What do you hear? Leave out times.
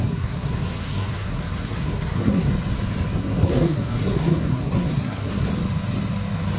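Kubota DC-70 rice combine harvester's diesel engine running steadily as the machine cuts and threshes rice, a constant low drone.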